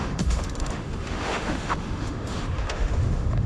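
Wind buffeting the microphone with an uneven low rumble, broken by a few sharp clicks and knocks as the metal halyard shackle is handled and clipped onto the mainsail's headboard and the sail cloth is moved.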